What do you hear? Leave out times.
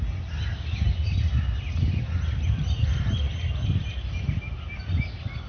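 Birds calling and chirping, many short overlapping calls throughout.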